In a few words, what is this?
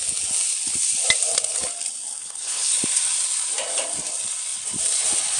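bacon sizzling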